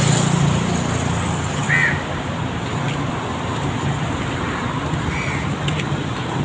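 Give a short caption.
Street traffic.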